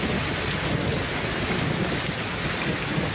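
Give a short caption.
Heavy rain falling steadily.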